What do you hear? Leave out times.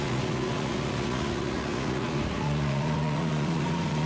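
Motor boat engine running steadily at speed, with water rushing and splashing along the hull.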